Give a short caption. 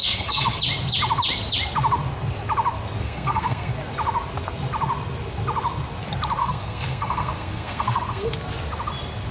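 Forest birds calling.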